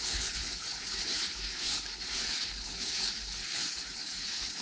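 Footsteps rustling and crunching through dry fallen leaves in a steady rustle that swells and fades with the steps, with low wind rumble on the microphone.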